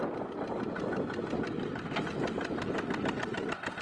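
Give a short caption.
Two-wheel walking tractor's single-cylinder diesel engine running under load, hauling a trailer of rice sacks, with a rapid, even chugging beat.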